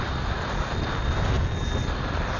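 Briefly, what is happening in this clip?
Wind buffeting the microphone of a camera mounted on a radio-controlled model Van's RV-7, over the model's spinning propeller.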